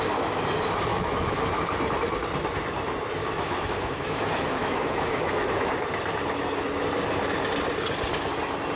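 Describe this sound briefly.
Indian Railways passenger coaches passing close at speed, wheels clattering rhythmically over the rail joints, with a few steady tones sounding briefly over the rush.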